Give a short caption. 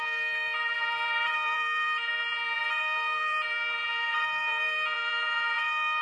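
Two-tone sirens of several police patrol cars and motorcycles sounding together, each switching steadily between a high and a low note, out of step with one another.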